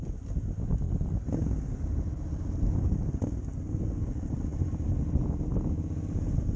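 Wind buffeting the microphone of a camera on a moving motorcycle, with the bike's engine running underneath; a steady engine note comes through from about halfway in.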